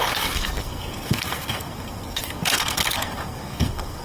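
A hooked bass splashing at the water's surface as it is reeled in, followed by a few sharp knocks and a quick rattle of clicks as the fish is swung aboard the boat and handled.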